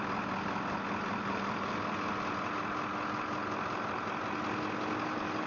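An engine idling steadily, a constant running noise that does not change.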